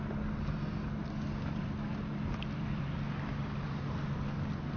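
Outboard motor idling with a steady low hum, under wind and water noise.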